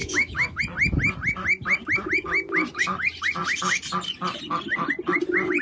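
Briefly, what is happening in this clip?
Cockatiels calling in a fast, steady run of high chirps, broken by short pauses.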